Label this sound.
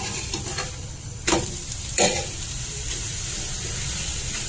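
frying food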